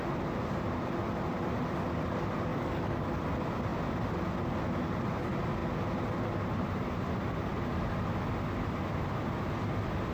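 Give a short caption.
Interior running noise of a Montréal Metro Azur (MPM-10) rubber-tyred train cruising at steady speed through a tunnel, heard inside the car: an even rumble and rush with a faint steady hum, unchanging throughout.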